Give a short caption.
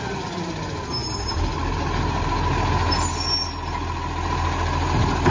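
Iveco garbage truck's diesel engine running as it creeps up to the bins.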